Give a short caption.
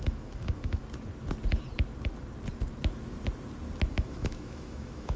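Stylus tapping and ticking on a tablet's glass screen during handwriting.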